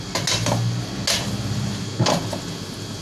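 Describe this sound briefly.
A cooking utensil clicking and tapping against a pan as fried rice noodles are stirred and tossed.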